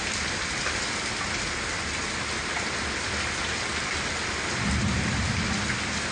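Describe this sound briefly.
Heavy rain pouring steadily onto the ground and surfaces during a storm.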